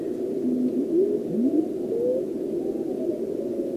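Receiver audio from a homebrew SST 20-metre CW transceiver being tuned across a near-empty band: a narrow, crystal-filtered band hiss with faint whistling beat notes that glide upward in pitch as the dial turns, played through an external amplifier's speaker.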